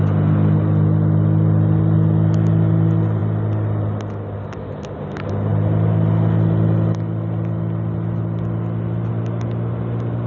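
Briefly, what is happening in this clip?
Honda Vario 125 scooter's single-cylinder engine running under way.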